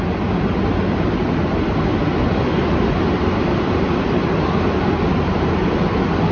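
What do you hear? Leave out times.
Montreal Metro rubber-tyred train heard from inside the car, pulling away from a station and running through the tunnel.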